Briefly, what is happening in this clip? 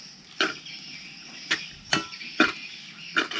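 Metal spatula scraping and scooping fried rice against a wok.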